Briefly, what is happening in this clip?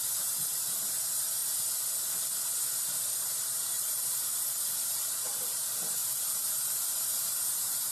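Kitchen sink tap running in a steady hiss while hands are washed under it.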